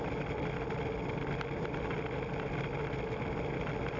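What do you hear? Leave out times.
Urethane skateboard wheels rolling over rough asphalt: a loud, steady road roar with rumble and vibration carried through the board to an on-board camera.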